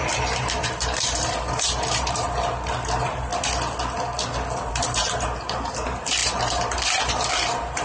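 Foil wrapper of a trading card pack crinkling and crackling in the hands as it is handled and opened, with irregular sharp crackles throughout.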